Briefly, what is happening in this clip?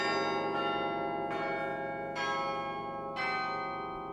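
The Laura Spelman Rockefeller Memorial Carillon's bells played from the baton keyboard: a quick, steady stream of struck bell notes ringing over one another.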